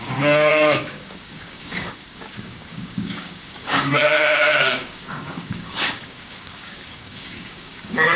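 Zwartbles sheep bleating in a barn: three separate bleats, each about a second long and wavering, roughly four seconds apart.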